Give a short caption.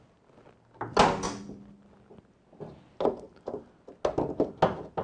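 Clicks and knocks of metal parts and a hand socket tool as a Silverado tailgate handle is lined up and bolted back into the tailgate.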